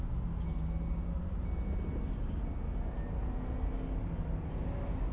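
Cabin noise of a 2010 Ford E250 van's 4.6-litre V8 driving at road speed: a steady low rumble of engine and road noise.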